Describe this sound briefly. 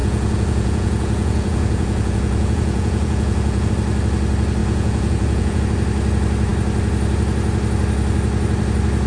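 Freightliner truck's diesel engine running steadily from the cab, left running to build air pressure and fill the air brake tanks.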